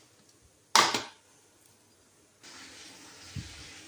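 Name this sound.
mixer-grinder jar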